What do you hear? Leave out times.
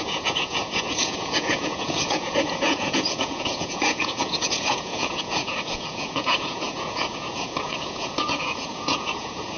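A 10-month-old Akita dog play-biting and mouthing a person's hand while rolling on its back, giving irregular soft scratches, rustles and clicks over a steady hiss, with some panting.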